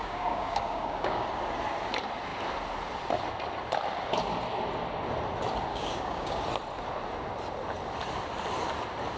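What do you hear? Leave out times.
Ice hockey play close to the goal: skate blades scraping and cutting on the ice, with sticks and puck clacking and occasional distant shouts from players.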